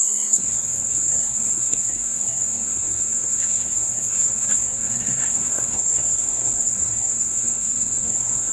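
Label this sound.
insects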